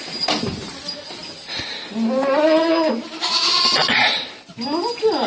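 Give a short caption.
Bleating in a pen of goats and sheep.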